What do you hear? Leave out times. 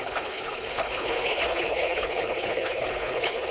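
Railway rotary snowplow and the locomotives pushing it, running steadily as the rotor clears the line and throws snow.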